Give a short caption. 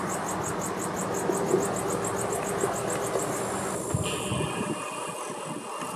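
Summer outdoor ambience.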